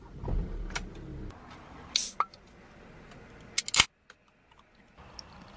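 A car engine starts with a low rumble in the first second and a half and settles to a steady idle heard from inside the cabin. Just after two seconds a drink can is cracked open with a short hiss, and there are a few sharp clicks near four seconds.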